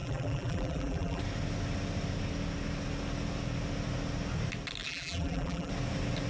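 Plastic fuel and bar-oil caps on an Echo CS355T chainsaw being handled: a sharp click about four and a half seconds in, then a brief scraping rustle, and another light click near the end, over a steady low hum.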